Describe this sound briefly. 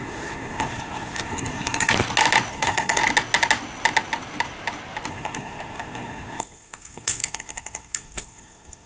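Malfunctioning 3-axis brushless camera gimbal shaking on its own.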